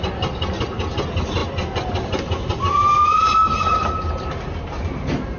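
A steam engine's whistle gives one blast of about a second and a half, starting about three seconds in with a slight rise in pitch, over a steady low rumble.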